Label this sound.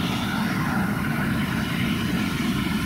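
engine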